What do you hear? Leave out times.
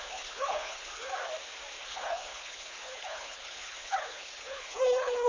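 Hunting dogs baying on a rabbit's trail.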